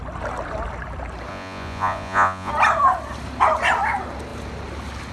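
A dog barks in a quick run of five or six short barks, between about two and four seconds in.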